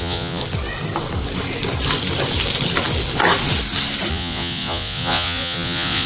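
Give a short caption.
Halved tomatoes and grated coconut sizzling as they fry in a non-stick kadai with onions and cashews, stirred and scraped with a wooden spatula.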